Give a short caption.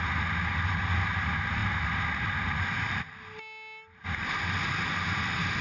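Wind rushing over a helmet-mounted camera as a wingsuit gathers airspeed after leaving a cliff.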